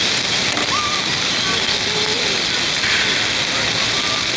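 Beef sizzling on a grill: a steady hiss, with one sharp click about three-quarters of a second in.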